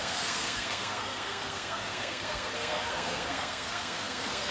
Southampton Airport, Eastleigh District, UK - 051 Departure lounge